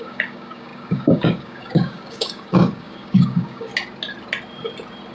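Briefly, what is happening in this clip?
Paper cards and envelopes being gathered and handled on a plastic-covered table: scattered light taps, rustles and clicks, with a few knocks as the stack is squared against the tabletop.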